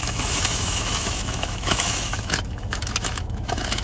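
A plastic takeaway bag rustling and crinkling as it is handled and opened, made of many quick crackles. A low steady hum of the car cabin runs underneath.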